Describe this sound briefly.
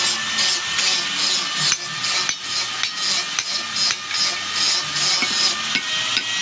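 Hand hammer striking a red-hot axe head on a steel post anvil.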